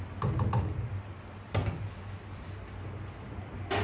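Sharp wooden knocks and clicks of a wooden spoon tapping against a stainless-steel stockpot: three quick ones about half a second in, a single one a little later and two more near the end.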